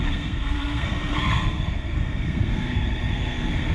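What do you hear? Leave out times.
Dirt bike engine running under way, its pitch rising and falling with the throttle, over a heavy low rumble of wind on the microphone.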